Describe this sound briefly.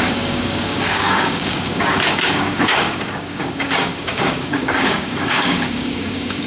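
CAT 320D L hydraulic excavator's diesel engine running steadily while its bucket works through a tangle of branches and tree trunks. Over the hum come many sharp cracks and knocks, some in quick clusters, of wood snapping and the bucket striking debris.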